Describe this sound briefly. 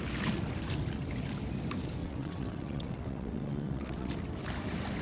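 Harbour water lapping against the quay.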